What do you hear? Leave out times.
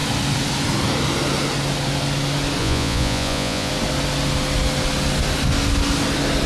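Kärcher K4 pressure washer running, its pump humming steadily under the hiss of the water jet spraying onto car bodywork and a wheel.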